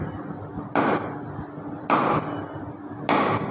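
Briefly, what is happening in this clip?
Butcher's knife chopping goat leg meat and bone on a wooden chopping block.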